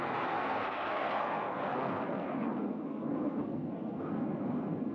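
Jet roar of a Convair B-58 Hustler's four General Electric J79 turbojets on the takeoff roll. The roar deepens in the second half as the bomber goes past.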